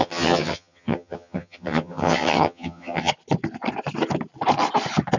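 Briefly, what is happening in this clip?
Cardboard trading-card mega box being opened by gloved hands and its plastic-wrapped packs pulled out and stacked.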